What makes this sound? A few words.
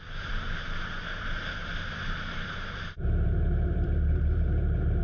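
boat engine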